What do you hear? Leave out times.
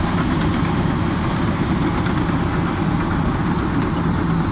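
Komatsu D85E-SS crawler bulldozer's diesel engine running steadily at working revs as the dozer tracks back and forth pushing and levelling soil with its blade.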